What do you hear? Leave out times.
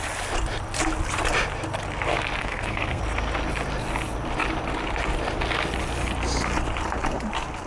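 Mountain bike (Kona Lava Dome) ridden along a dirt trail: steady tyre noise with frequent clicks and knocks from the chain and frame over bumps. Wind rumbles on the microphone throughout.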